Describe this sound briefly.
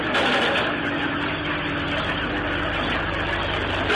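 An engine running steadily and loud.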